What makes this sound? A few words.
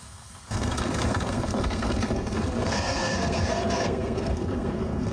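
wind noise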